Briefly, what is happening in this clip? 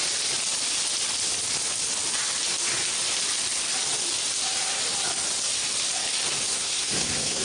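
Steady rain falling on a paved courtyard, an even hiss.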